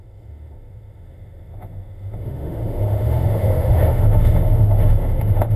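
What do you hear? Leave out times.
Off-road 4x4's engine running, heard close up from the hood, with occasional sharp knocks from the rough trail.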